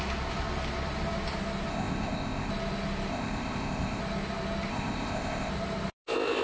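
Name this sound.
chop saw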